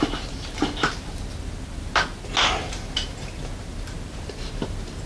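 Scattered light metallic clicks and knocks as a motorcycle front axle is worked by hand through the fork leg and wheel hub. The loudest knock comes about two seconds in.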